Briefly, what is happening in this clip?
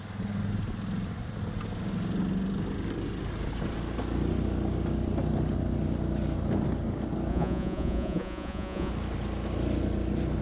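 Golf cart driving over leaf-covered forest ground.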